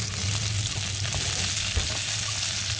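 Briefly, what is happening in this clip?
Sliced onions sizzling and crackling as they fry in hot oil in a metal kadai, stirred with a spatula, over a steady low hum.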